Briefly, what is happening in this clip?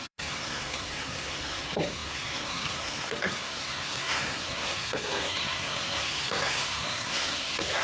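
Fish cakes and vegetables sizzling in a hot nonstick pan while a wooden spatula stirs and scrapes them, with frequent sharp knocks of the spatula against the pan.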